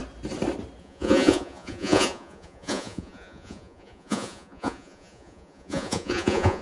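Hand snow shovel digging into deep snow: a run of short crunching scrapes as the blade bites in and lifts the snow, at irregular intervals, the loudest about one and a half seconds in.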